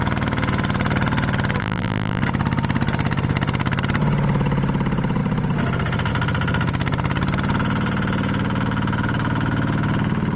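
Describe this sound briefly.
Two-wheel walking tractor's single-cylinder diesel engine running under load while it drags a loaded trailer through deep mud.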